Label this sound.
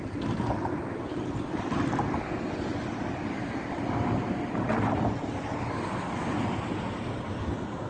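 road traffic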